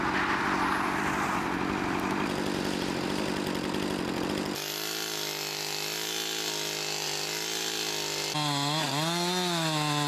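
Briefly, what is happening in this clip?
Gas chainsaw cutting wood, its engine pitch rising and falling as the throttle is worked, in several abruptly joined takes.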